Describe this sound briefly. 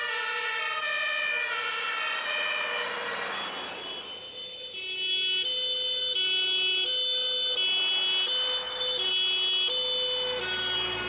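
Several German two-tone emergency sirens (Martinshorn) on a fire brigade convoy wail at once, each alternating between its two pitches and running out of step with the others.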